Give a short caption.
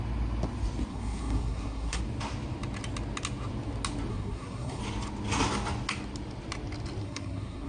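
Scattered small clicks, taps and scrapes of a small screwdriver and metal drive casing being handled, as the mounting bracket is worked off a laptop's slim optical drive, over a steady low hum.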